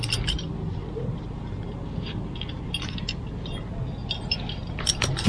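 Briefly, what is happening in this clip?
Metal climbing gear, carabiners and cams on a harness rack, clinking and jingling in short bursts of clicks.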